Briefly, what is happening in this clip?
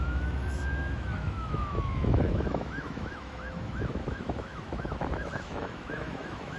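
Emergency vehicle siren: one slow wail rising and falling.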